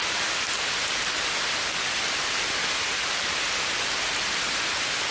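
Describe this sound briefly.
Steady, even hiss of woodland ambience that sounds like light rain falling on foliage.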